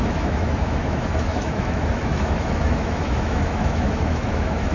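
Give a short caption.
Steady engine and road rumble inside a motorhome's cab cruising at highway speed, deep and continuous, with a few brief louder noises along the way.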